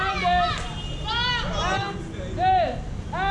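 Children's voices calling out in short, high-pitched, rising-and-falling phrases, one after another.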